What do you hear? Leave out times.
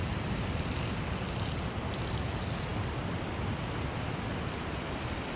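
Wind buffeting the microphone in a steady low rumble, with occasional short sharp clicks.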